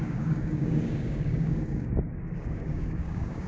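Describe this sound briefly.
Wind buffeting the microphone with a deep rumble, over sea waves washing against shoreline rocks.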